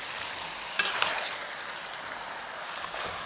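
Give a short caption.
Chicken, tomatoes and garlic sizzling in a stainless steel pot while a metal spoon stirs them.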